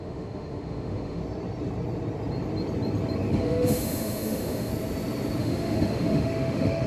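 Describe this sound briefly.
ICE high-speed electric train running close past along the platform.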